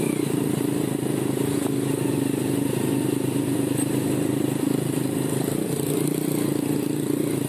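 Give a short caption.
Honda Win 100 motorcycle's single-cylinder four-stroke engine running steadily while riding.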